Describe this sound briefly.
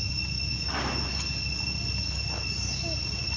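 Steady, high-pitched insect trill over a low rumble.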